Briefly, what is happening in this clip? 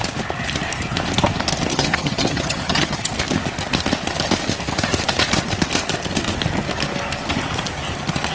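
Hoofbeats of several ridden horses cantering across a field, a run of irregular thuds as they pass one after another.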